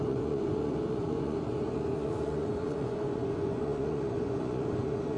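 Steady low hum with a few held tones, unchanging throughout; no clicks or tool sounds stand out.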